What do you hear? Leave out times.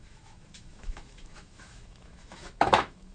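Hands handling cardboard packaging.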